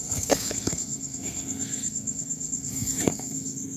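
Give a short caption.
Night insects, crickets, trilling in one steady high unbroken trill.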